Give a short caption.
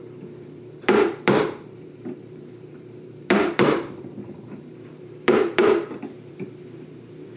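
A chisel being struck into a wooden beehive top, chipping out the wood inside a hole-saw cut.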